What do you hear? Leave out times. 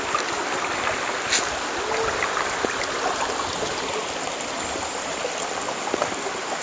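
Shallow mountain stream flowing over rocks: a steady, even rush of running water.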